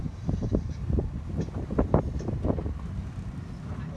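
Low steady rumble of a safari vehicle, with wind buffeting the microphone and many short knocks and rattles scattered throughout.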